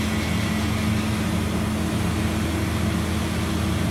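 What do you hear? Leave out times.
Steady hum of a powered-up Mazak Integrex 200-II SY CNC lathe.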